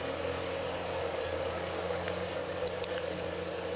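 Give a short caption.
Forestry harvester's engine running steadily while its head feeds a log through.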